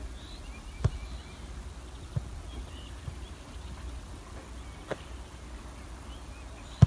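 Distant footballs being kicked in a volley shooting drill: about five sharp thuds a second or two apart, the loudest near the end, over a low steady rumble.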